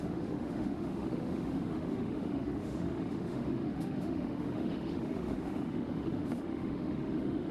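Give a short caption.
Cabin noise inside an Airbus A350-941 on the ground during taxi: a steady rumble from its two Rolls-Royce Trent XWB-84 engines at idle, with a few faint clicks and rattles.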